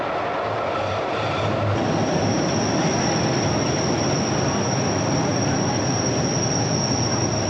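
Glacier Express train running, its wheels rumbling on the track. About one and a half seconds in, a steady high-pitched wheel squeal sets in and holds as the train rounds a curve.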